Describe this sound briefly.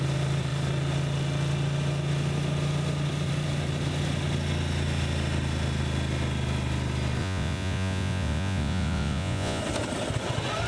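Motorcycle engine running while riding, with wind rush.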